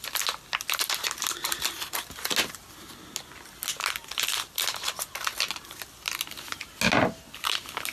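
Thin plastic parts bag crinkling and rustling as it is cut open with scissors and handled, in many short irregular bursts, with one louder thump about six and a half seconds in.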